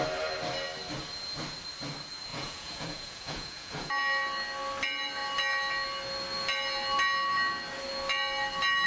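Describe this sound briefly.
Dubbed steam locomotive sound.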